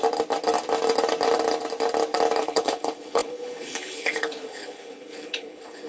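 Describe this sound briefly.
Popcorn kernels popping in a pan covered with a glass lid.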